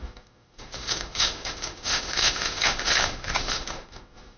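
Foil trading-card pack wrapper being torn open and crinkled by hand: a run of crackling rustles starting about half a second in and dying away near the end.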